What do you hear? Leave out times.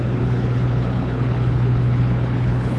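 A large motor running steadily with a low, even hum, over a constant hiss, with faint voices now and then.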